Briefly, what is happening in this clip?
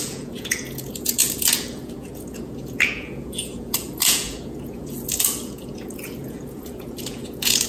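Close-up eating sounds: boiled shrimp being peeled by hand, shells cracking with wet clicks and crackles, and chewing.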